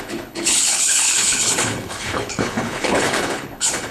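Go-kart axle, a metal tube, sliding through a bearing carrier on the chassis: metal scraping and rubbing on metal. It is loudest for about a second near the start, then turns to fainter scraping with a few light knocks.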